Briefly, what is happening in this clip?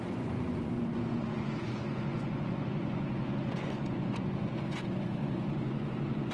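Oliver 1800 tractor's six-cylinder engine running loud and steady.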